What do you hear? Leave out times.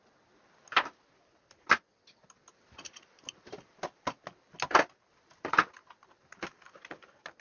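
Irregular clicks and light knocks from handling wires on a plastic switch-board plate and driving a screwdriver on its terminal screws, while the blue neutral wire is fastened.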